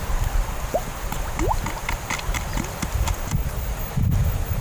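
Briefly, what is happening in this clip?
Outdoor riverside ambience: a steady low rumble of wind and flowing river water.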